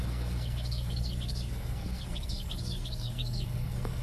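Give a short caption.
A small bird singing two short bursts of quick, high chirps, one after the other, over a steady low hum.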